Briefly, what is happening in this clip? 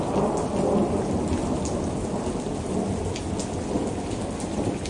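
Steady rain falling.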